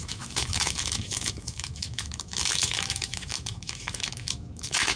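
Foil wrapper of a Topps Big League Baseball card pack crinkling in the hands and being torn open at the top: a run of sharp crackles and rips starting about half a second in, with louder bursts around the middle and near the end.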